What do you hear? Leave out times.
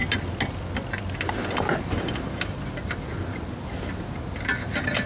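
Scattered metallic clicks and clinks of hand tools as a long wrench on the crankshaft pulley bolt of a Peugeot 206 HDi diesel turns the engine by hand to line up the flywheel timing hole for pegging.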